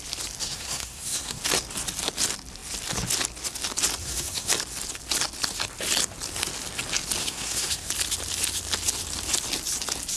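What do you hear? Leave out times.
Disposable gloves crinkling and soft bread dough squishing and sticking as hands pinch a filled dough ball shut and roll it into a round.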